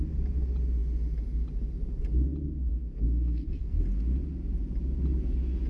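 2015 Mustang GT's 5.0-litre V8 running at low revs as the car rolls slowly, heard from inside the cabin as a steady low rumble.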